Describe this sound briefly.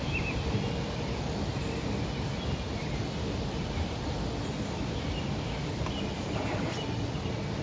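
Small songbirds chirping and twittering over a steady outdoor background hiss.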